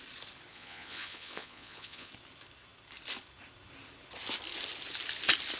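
Plastic packing wrap crinkling in irregular bursts as it is handled and pulled off a new leather bag, with the busiest, loudest crinkling near the end.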